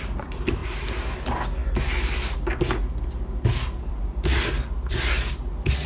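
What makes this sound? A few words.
cordless drill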